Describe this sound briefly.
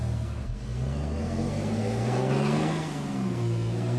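Dodge Ram pickup's engine revving as its wheels spin in snow.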